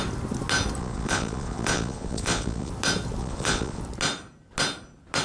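Hammer blows on an anvil in a steady, even rhythm, about ten ringing strikes at a little under two a second. The background hiss drops away about three and a half seconds in.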